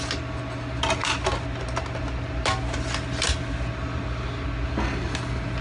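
Hands handling small objects: a few separate sharp clicks and taps, over a steady low hum.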